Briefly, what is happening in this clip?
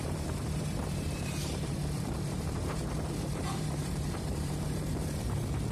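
Vehicle engine running under way with tyre and wind noise.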